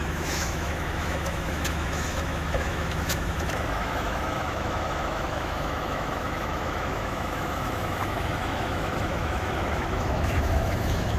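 A truck engine idling steadily, with a low even hum and a few faint clicks over it.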